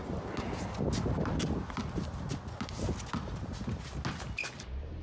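Basketball dribbled on a concrete driveway, with sneakers stepping and scuffing: a string of sharp, irregular knocks.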